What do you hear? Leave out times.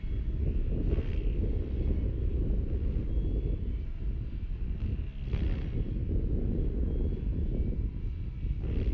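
GAUI X7 electric radio-controlled helicopter flying overhead. Its rotor and motor give a faint whine that drifts in pitch, with brief swishes now and then. A heavy low rumble of wind on the microphone lies under it all.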